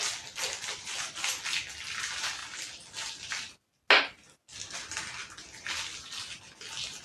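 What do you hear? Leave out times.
Hands rustling and crinkling thin plastic in irregular bursts.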